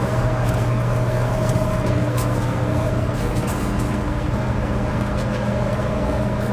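Queen of Capilano ferry's engines and machinery running: a steady low drone with a few faint higher hum tones held underneath.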